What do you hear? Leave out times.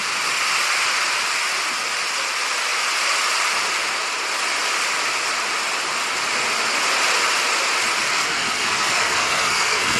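Steady heavy rain falling.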